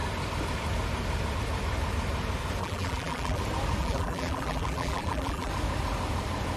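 Toyota 3.5-tonne forklift engine running steadily as the forklift drives slowly with a load of wood slabs on its forks.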